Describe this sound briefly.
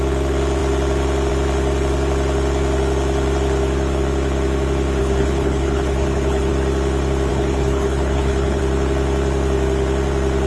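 Porsche 911 Targa GTS flat-six engine on a cold start.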